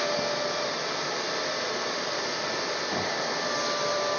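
Steady whir of moving air with a faint steady hum, like a fan running, and one light knock about three seconds in.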